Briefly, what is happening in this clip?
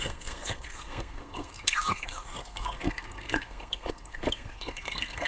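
Biting, crunching and sucking on a block of slushy ice frozen in a water bottle: irregular wet crackles and crunches, with a few louder bites, and meltwater dripping into a glass bowl.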